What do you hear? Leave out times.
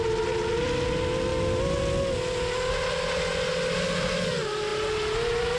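Whine of a 6-inch FPV quadcopter's four Xing 2208 1800KV brushless motors and three-blade props, the pitch wavering with the throttle.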